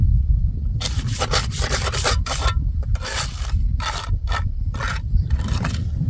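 A hand trowel scraping over concrete blocks and mortar in quick repeated rasping strokes, about two to three a second, starting about a second in.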